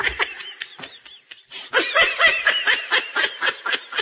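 Laughter starting about halfway through: a rapid run of short, high-pitched 'ha' syllables, about four or five a second, fading gradually.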